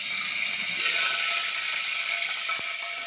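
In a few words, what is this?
frying oil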